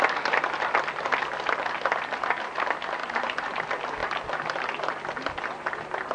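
A large crowd applauding, a dense patter of many hands clapping that is loudest at the start and gradually dies away.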